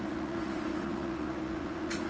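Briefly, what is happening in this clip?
Steady electrical hum from the AC test rig driving the multimeters.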